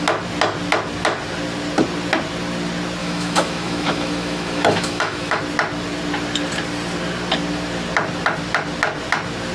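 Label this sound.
lathe spindle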